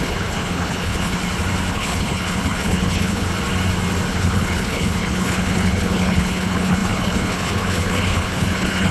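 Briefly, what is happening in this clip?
Ford dually pickup's engine running steadily at low speed as the truck climbs a dirt trail, with a haze of road noise underneath.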